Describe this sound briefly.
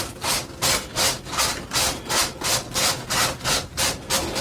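Abrasive rubbed back and forth by hand inside the steel eye of a Land Rover Defender front radius arm, cleaning out the bore for a new bush.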